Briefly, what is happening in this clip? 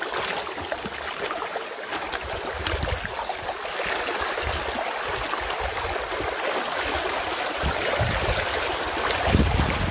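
Shallow river water rushing steadily over a stony riffle, with wind rumbling on the microphone.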